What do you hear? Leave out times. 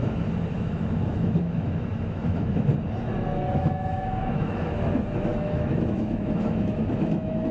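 Kintetsu 22000-series electric train running, heard from inside the motor car: steady wheel-and-rail rumble.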